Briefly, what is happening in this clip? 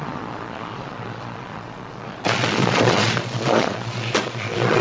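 Crinkling and rustling of a large plastic rice bag being handled on a steel worktable, over a steady low machine hum.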